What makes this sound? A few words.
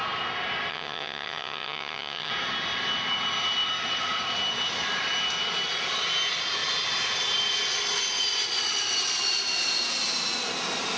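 jet airliner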